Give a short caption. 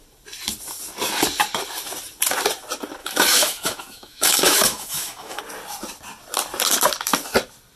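A small cardboard LEGO box being opened. It starts with a few faint clicks and scrapes as a hobby knife slits the tape seals.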